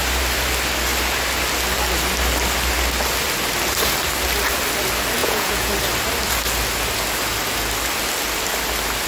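Steady rain falling, with a few sharper drop taps.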